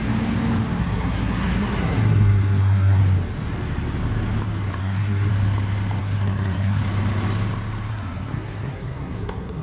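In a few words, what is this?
road traffic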